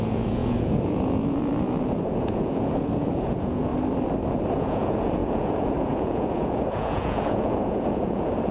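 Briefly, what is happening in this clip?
KTM EXC 250 enduro motorcycle engine under hard riding, its revs rising and falling.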